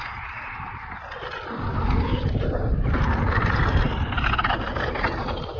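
Mountain bike rolling fast down a dirt and gravel trail: tyre noise and rattle with wind buffeting the microphone, heaviest in the middle and easing near the end.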